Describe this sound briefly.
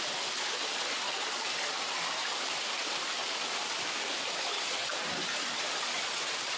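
A jet of water pours steadily into a pool, making a constant rushing noise.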